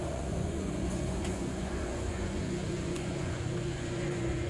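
Steady low mechanical hum and rumble, with a faint held tone that stops about four and a half seconds in.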